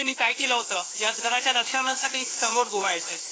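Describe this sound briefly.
A man's voice speaking continuously in Marathi, over a steady high hiss.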